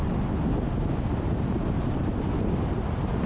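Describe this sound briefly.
Steady road noise from a moving car, with wind rumbling on the microphone.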